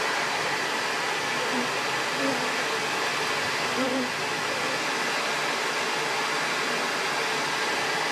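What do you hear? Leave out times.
Bee vacuum's motor running steadily, a constant rushing hiss with no break.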